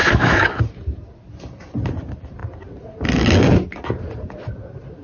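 A deck of playing cards handled in the hands, taken from its cardboard tuck box and riffled along the edge: two short papery rustles, the louder about three seconds in.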